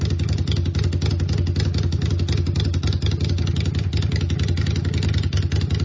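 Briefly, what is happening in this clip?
Harley-Davidson Sportster Iron 883's air-cooled V-twin running through straight pipes at idle, with a fast steady exhaust pulse.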